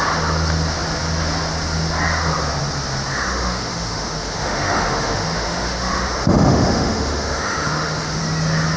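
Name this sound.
mangabey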